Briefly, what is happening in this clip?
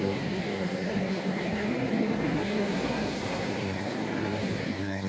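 Engines of several racing 150cc automatic scooters, held at high revs, their pitch rising and falling as the riders accelerate and brake through the corners.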